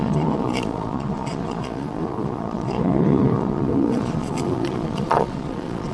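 Handling noises from aeonium plants and cuttings being moved about: soft rustling and scraping with scattered small clicks, and one sharper click a little past five seconds in.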